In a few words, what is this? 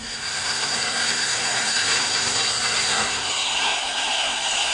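band saw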